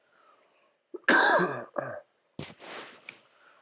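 A man coughing: one loud cough about a second in, a shorter one right after, then a brief noisy breath.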